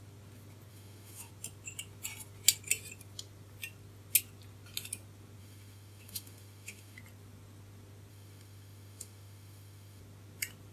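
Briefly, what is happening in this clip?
Light, sharp clicks and ticks of wire resistor leads and a printed circuit board being handled as the leads are bent over on the underside of the board.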